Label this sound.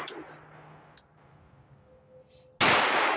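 pistol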